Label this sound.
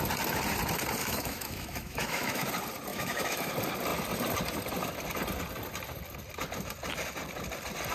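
toy car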